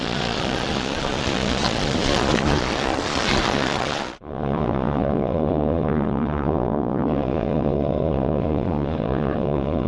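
Strong wind buffeting the microphone over heavy storm surf. About halfway through the sound cuts abruptly to a second stretch of the same wind and surf noise, duller in tone.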